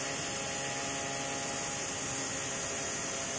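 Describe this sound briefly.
Handheld petrol cut-off saw with a diamond blade running hard while cutting into a concrete wall, with a steady high hiss over the engine.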